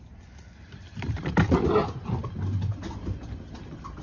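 A puppy scrambling and trotting on a wooden deck, its paws knocking on the boards in a loud rush of steps that starts about a second in and lasts about two seconds.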